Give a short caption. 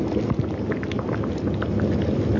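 Thick tomato and vegetable mixture boiling in a kazan over a wood fire: a steady bubbling with many small scattered pops.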